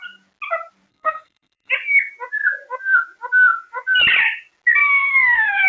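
Caged green parakeets calling: a run of short chirps, a harsh squawk about four seconds in, then a long whistled call falling in pitch about five seconds in.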